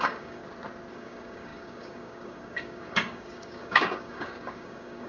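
A person handling things close to the microphone: a few irregular sharp knocks and clicks, the loudest about four seconds in, over a faint steady hum.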